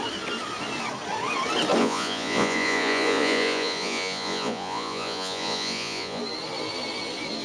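Radio-controlled scale crawler truck's electric motor and gearbox whining. The pitch dips and climbs sharply a couple of times as the throttle changes.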